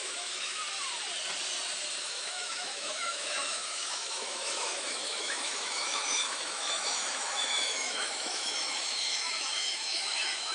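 Model trains running on a large layout: a steady whirr of small electric motors and wheels rolling on the rails, with faint high squeals here and there.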